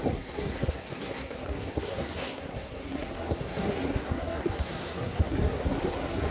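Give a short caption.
A motorboat's outboard engine runs steadily under way, with wind buffeting the microphone and water rushing along the hull.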